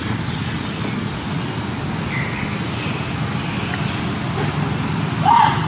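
Forest ambience with a steady, pulsing high insect trill and a few faint chirps. About five seconds in comes a single short, rising squeak from a baby macaque.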